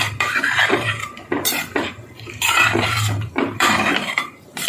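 Steel spoon stirring thick dalma (lentil and vegetable stew) in a metal pressure cooker pot, scraping and clinking against the pot in irregular strokes, with one sharper clink about two-thirds of the way through.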